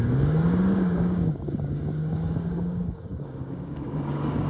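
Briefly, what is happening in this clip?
Honda GL1800 Goldwing's six-cylinder engine accelerating.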